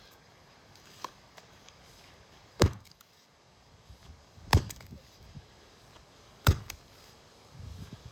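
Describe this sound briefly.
Small axe chopping old wooden boards lying on the ground.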